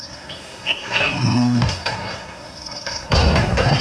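Crickets chirring steadily in the background, with a short low hum about one and a half seconds in and a loud, sudden low thump near the end.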